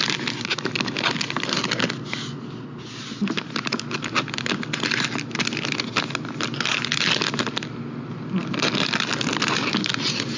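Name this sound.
snack wrapper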